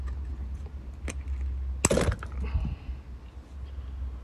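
Small metal clicks and scraping as a tool pries a spring retaining washer out of the valve seat of a Daimler Ferret 'David' diaphragm fuel pump, with one sharp metallic click-clatter about two seconds in as the clip comes free. A low steady hum runs underneath.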